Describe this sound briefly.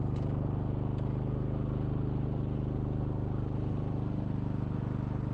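Small engine on a bowfishing boat running steadily, a constant low hum that holds one pitch throughout.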